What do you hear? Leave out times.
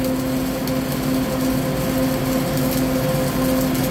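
Flux-cored arc welding with CO2 shielding gas, vertical-up: a steady hissing arc with a constant hum underneath. The gun is held in the wrong position, the common beginner's mistake that leaves a poor bead.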